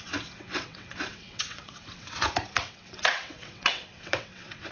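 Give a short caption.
Hard ice being bitten and chewed, close to the microphone.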